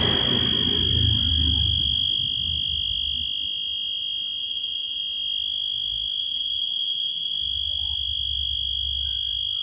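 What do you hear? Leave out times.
Shih Tzu scratching and nibbling at its very itchy coat.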